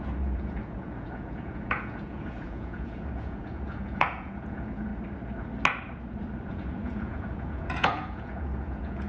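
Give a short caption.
Kitchen knife cutting through a block of tofu and knocking on a wooden cutting board, about six sharp knocks at uneven intervals.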